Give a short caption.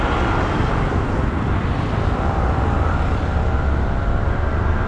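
Road and traffic noise from a car driving slowly through busy city streets: a steady low rumble with tyre hiss.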